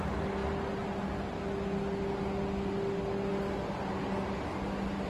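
Steady hum of building ventilation: an even hiss with a low held drone, unchanging throughout.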